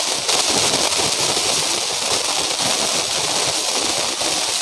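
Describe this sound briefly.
Steady high hiss of background noise with faint crackle, with no distinct events.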